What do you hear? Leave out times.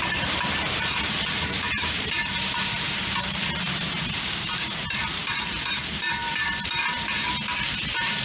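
Oil sizzling on a large flat griddle while a flat spatula scrapes and taps against the metal, stirring and chopping pieces of food. The many sharp taps ring briefly over a steady hiss.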